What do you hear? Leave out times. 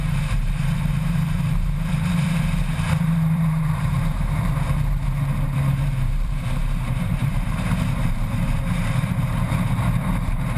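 Honda Gold Wing motorcycle engine running at road speed through curves, its note shifting a few times as the throttle changes, over steady wind and road noise.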